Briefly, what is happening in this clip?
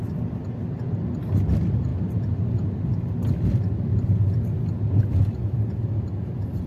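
A car's engine and road noise heard from inside the cabin as a steady low rumble.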